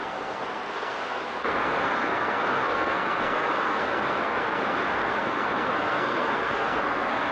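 Steady rushing of a cascading mountain waterfall. About one and a half seconds in, it gives way abruptly to a louder, brighter steady rushing noise.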